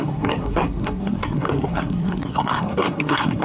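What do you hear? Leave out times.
Dry grey clay chunks being bitten and chewed: a continuous, irregular run of sharp crunches and crackles, with denser clusters of crunching at several points.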